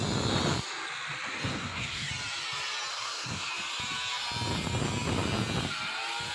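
Angle grinder cutting a corrugated steel deck sheet: a continuous high whine whose pitch drifts up and down as the disc bites into the metal.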